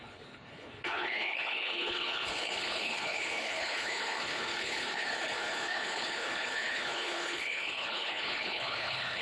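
Abrasive chop saw (cut-off saw) starting up abruptly about a second in and cutting through a steel reinforcing bar: a steady high whine over a grinding hiss. The whine sags a little while the disc bites into the rod and rises again near the end as the load comes off.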